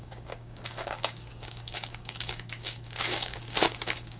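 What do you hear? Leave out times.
Packaging crinkling and tearing as a trading-card box and pack are opened by hand, in two bouts of rustling separated by a short pause, over a steady low hum.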